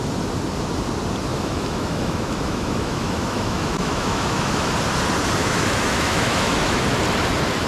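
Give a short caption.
Ocean surf breaking and washing up a sandy beach: a continuous rushing that swells and eases as the waves come in.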